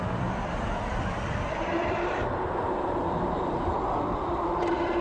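Wind rushing over the microphone and tyre noise from a mountain bike rolling on pavement, with road traffic around. A steady whine comes in about two seconds in and holds.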